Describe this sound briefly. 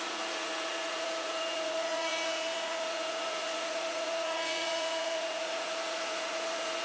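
High-frequency spindles of a CNC horizontal machining center running with a steady whine and hiss, with several short, sharper bursts as the carbide cutters machine the wood during tenon and haunch work.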